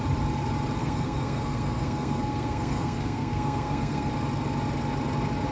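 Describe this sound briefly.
London bus engine idling steadily while parked, a constant low hum with no change in speed.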